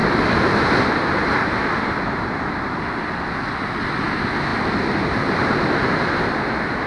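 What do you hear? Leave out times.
Ocean surf breaking on a sandy beach.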